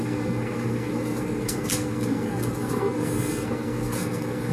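Scissors snipping a tag fastener off a handbag handle: one sharp snip about two seconds in, with a few fainter clicks and a brief rustle. A steady low hum runs underneath.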